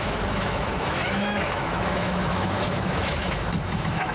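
Twin Yamaha 300 horsepower outboard motors idling as the boat creeps forward, a steady low hum with water churning, broken by two sharp knocks near the end.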